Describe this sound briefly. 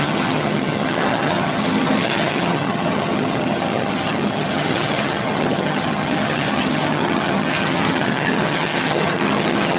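Freight train of autorack cars rolling steadily past, with a continuous rumble of wheels on rail.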